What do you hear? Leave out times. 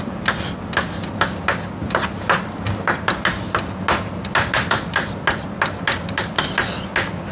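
Chalk tapping and scraping on a blackboard while writing: a quick, irregular run of sharp clicks.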